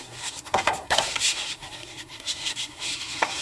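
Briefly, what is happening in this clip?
Sheet of cardstock rustling and rubbing as hands fold it and press it down over a cardboard box, with a few light taps.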